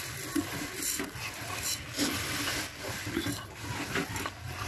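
Dry, uncooked long-grain biryani rice rustling and pattering as a hand sweeps it across a stainless steel plate, the grains scraping and ticking against the metal.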